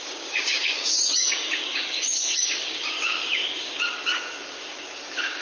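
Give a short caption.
Birds chirping and singing in quick, repeated chirps and trills. They are busy in spells.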